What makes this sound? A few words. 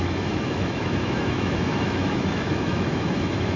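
freight train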